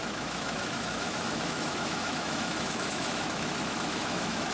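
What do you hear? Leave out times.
Diesel engine of a self-loading concrete mixer running steadily at low revs.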